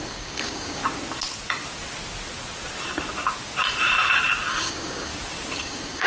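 Steel iron of a wooden beading plane being worked loose in the plane body: light clicks and taps, a scraping rub for about a second near the middle, then a sharp click near the end as the iron is lifted out.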